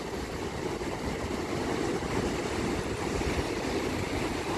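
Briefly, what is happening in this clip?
Ocean surf breaking and washing over rocks at the shoreline: a steady rushing noise that grows slightly louder over time.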